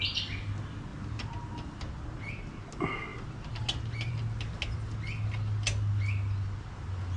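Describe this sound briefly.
Birds chirping repeatedly in short, high calls over a low, steady hum, with a few faint clicks.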